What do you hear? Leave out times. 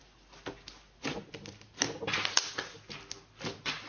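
Hands squeezing, pressing and folding a large lump of pink slime.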